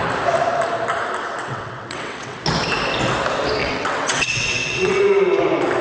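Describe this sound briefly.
Table tennis rally: the ball clicking off the bats and the table in quick, irregular succession.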